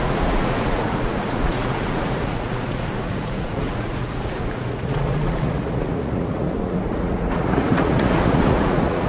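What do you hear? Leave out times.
Small ocean waves breaking and washing up a sandy beach between rocks, the surf swelling and easing several times.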